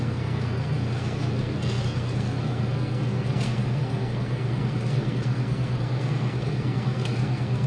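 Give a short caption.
A steady low machine hum, with a few faint short rustles and clicks of plastic wrap being handled.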